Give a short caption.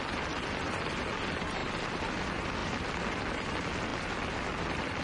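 Fast-flowing floodwater rushing through a street in heavy rain, a loud, steady noise with no pauses.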